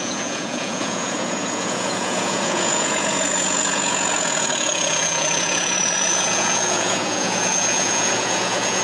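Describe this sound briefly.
Tracked rice combine harvester running as it cuts through the crop.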